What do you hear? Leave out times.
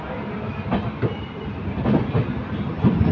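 Moving passenger train running over rail joints, with repeated sharp wheel clicks over a steady rumble while another train passes on the next track.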